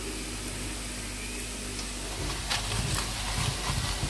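Besan roti sizzling on a hot tawa griddle, spread with butter. From about two and a half seconds in, a spoon scrapes and clicks against the roti and pan.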